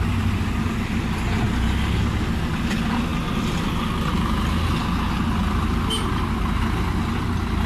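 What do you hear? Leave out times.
JCB 3DX backhoe loader's diesel engine running steadily as the backhoe digs.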